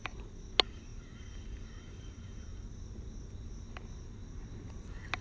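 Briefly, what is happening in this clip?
A steady, high-pitched chorus of crickets runs behind a handful of sharp clicks from a spinning rod and reel being handled.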